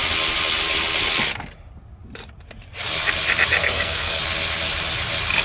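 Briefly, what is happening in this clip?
Power tool running in bursts on the intake's bolts.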